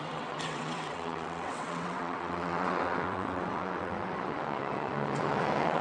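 City street traffic noise: vehicles running along the road with a steady low hum, swelling about two and a half seconds in and again near the end.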